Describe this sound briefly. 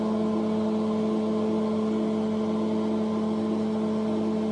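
Steady electrical or mechanical hum, several held tones with a low one strongest, unchanging throughout.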